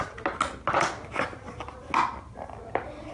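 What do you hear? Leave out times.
Irregular clicks, taps and short rustles of small hard objects and packaging being handled close by, with some crinkling.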